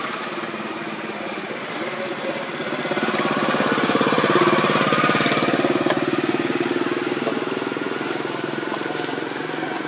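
A motor vehicle's engine running as it passes on the road, swelling to its loudest about halfway through and then easing off to a steady lower hum.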